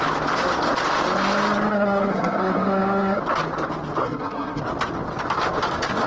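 Rally car engine under load, heard from inside the cabin, holding a steady note that shifts pitch near the end. A burst of hiss about a second in and, from about halfway, rapid clicks of loose gravel striking the car's body.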